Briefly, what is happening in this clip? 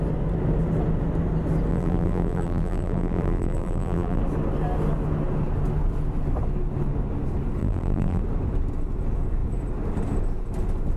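Mitsubishi Fuso Aero Star (PJ-MP35JM) city bus running, its diesel engine a steady low drone.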